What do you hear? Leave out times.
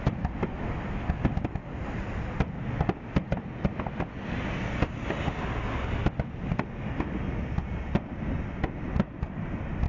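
Aerial fireworks display: shells bursting one after another in quick, irregular succession, many sharp bangs over a continuous low rumble of further explosions.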